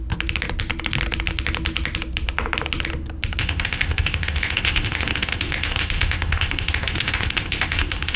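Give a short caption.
Fast, continuous typing on a Zoom65 custom mechanical keyboard fitted with lubed Durock POM linear switches and GMK Redacted ABS keycaps, built with the tape mod and plate foam: a dense, even stream of key strikes.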